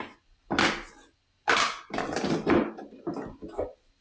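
Thick cardboard game boards being handled and set down: a string of about six short, dull knocks and rustles, the loudest one and a half to two and a half seconds in.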